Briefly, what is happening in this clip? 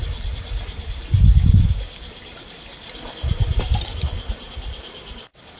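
Bamboo pieces being handled and knocked into place.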